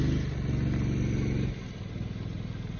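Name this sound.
UTV engine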